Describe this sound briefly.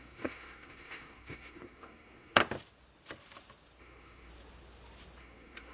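Plastic-gloved hand kneading minced pork with seasonings in a bowl.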